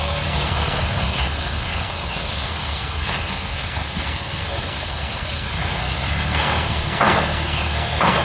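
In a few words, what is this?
truck engine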